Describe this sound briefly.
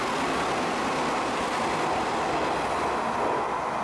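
Hanshin Main Line trains running through the station at speed without stopping: a steady rumble of wheels on rail with clattering over the rail joints.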